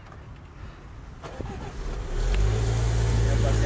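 An SUV's engine starting about two seconds in, then running at a steady idle.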